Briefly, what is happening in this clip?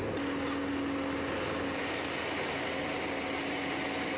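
A dredging vessel's engine running steadily.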